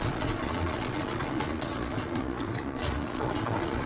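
Wire whisk beating fast in a pot, a continuous rattling clatter with a couple of louder clinks against the pot's side, whisking powdered coconut milk so it dissolves.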